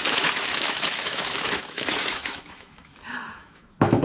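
Paper crinkling and rustling as a wrapped drinking glass is unwrapped. The crinkling is dense for about two and a half seconds, then dies down.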